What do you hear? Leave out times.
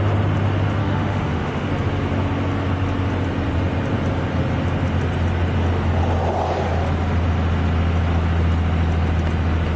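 Dodge 2500 pickup's 12-valve Cummins 5.9-litre inline-six turbo diesel droning steadily under load while towing a heavy bulldozer, heard from inside the cab with tyre and road noise.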